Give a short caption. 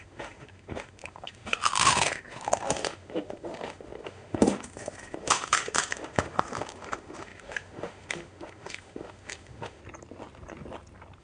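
Close-miked eating of pani puri.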